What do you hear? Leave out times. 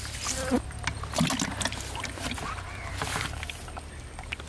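Live fish being handled in a plastic bucket: scattered knocks and slaps as they flap and hit its sides and are dropped back in.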